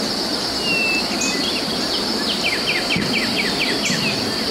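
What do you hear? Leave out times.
Outdoor nature ambience.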